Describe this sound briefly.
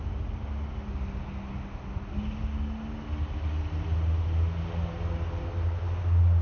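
Sikorsky UH-60M Black Hawk twin-turboshaft helicopter flying past.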